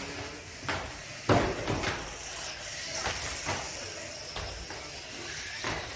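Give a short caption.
Radio-controlled ministock racing cars running on a carpeted oval, their electric motors giving a steady high whine. Over it come repeated sharp knocks of the cars striking the track barriers.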